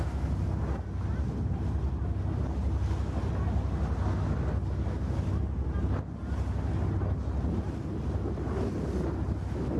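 Wind buffeting the microphone over the rush of water from a small motorboat's bow wave, with a steady low motor hum underneath. The level dips briefly about six seconds in.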